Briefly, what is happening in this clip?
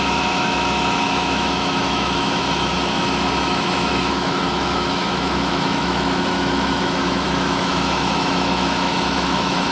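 Vertical lathe running steadily while its tool cuts a groove in a large metal ring. A constant machine hum holds several fixed tones over a regular low throb.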